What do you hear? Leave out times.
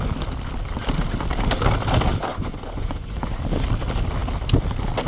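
Wind buffeting the camera microphone on a fast mountain-bike descent, over steady tyre noise on loose rock and dirt, with scattered knocks and rattles from a Scott Spark 120 mm full-suspension bike taking rough ground.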